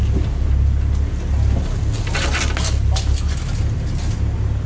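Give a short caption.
Off-road SUV crawling along a dirt forest trail, its engine and drivetrain a steady low rumble.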